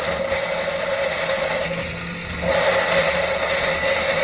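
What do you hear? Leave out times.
Snowmobile engine running at trail speed, heard from the rider's seat.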